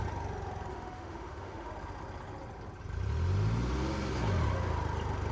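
New Holland 3630 tractor's diesel engine at full throttle in third-high gear, bogging down under load: its note sags near the start, then climbs again and gets louder about two and a half seconds in.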